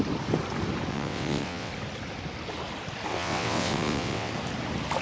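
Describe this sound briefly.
Wind buffeting the microphone over shallow surf washing across wet sand.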